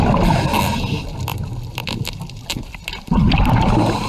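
Underwater water noise: two swells of low bubbling rumble, one at the start and one about three seconds in, with scattered sharp clicks throughout.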